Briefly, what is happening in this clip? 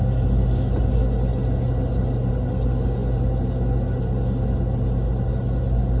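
Whirlpool refrigerator running: a steady low hum with no change.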